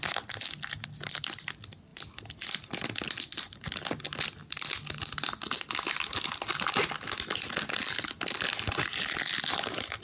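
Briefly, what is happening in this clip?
Foil wrapper of a Pokémon trading card booster pack being torn open and crinkled in the hands.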